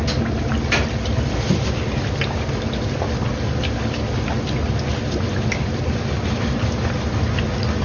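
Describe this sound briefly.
Hot oil bubbling and crackling steadily in a large commercial deep fryer as a giant breaded pork cutlet fries, over a steady low hum.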